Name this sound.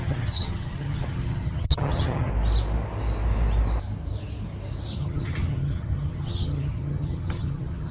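bird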